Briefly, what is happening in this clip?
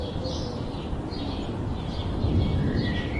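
Songbirds chirping and calling continuously.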